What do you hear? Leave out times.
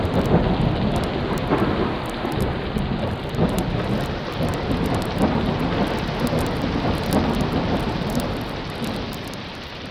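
Recorded thunderstorm: steady rain with long rolls of low thunder.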